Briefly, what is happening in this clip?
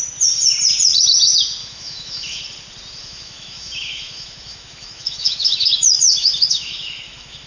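Songbirds calling in a wooded marsh.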